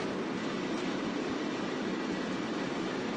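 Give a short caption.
Steady hiss of room noise.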